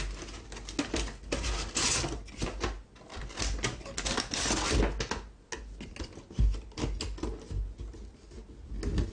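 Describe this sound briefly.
Plastic packaging and a cardboard figure box being handled: a run of light clicks, taps and crinkles.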